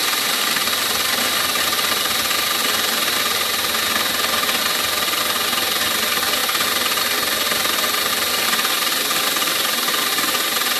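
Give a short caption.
CNC spindle running steadily with a high-pitched whine while a small end mill cuts clear plastic.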